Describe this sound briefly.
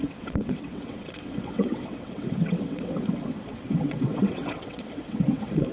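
Muffled water sloshing and gurgling against an underwater camera, in irregular swells.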